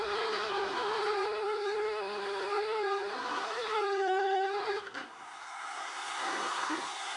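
Electric drill boring into a wooden stair tread: the motor runs with a steady whine, sags in pitch twice as the bit loads up in the wood, and cuts out after about five seconds, followed by a rougher hiss.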